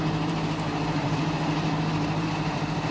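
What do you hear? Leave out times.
Mobile rotary impact crusher running steadily: a continuous engine drone with a low hum, over the rattle of crushed stone pouring off the discharge conveyor.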